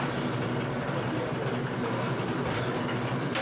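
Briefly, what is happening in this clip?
Steady hum of kitchen machinery, with metal pizza pans clattering and clanking against a steel counter at intervals.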